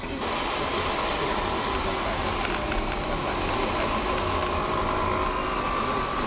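Steady road and engine noise inside a moving car's cabin, a low rumble with faint steady tones in the background.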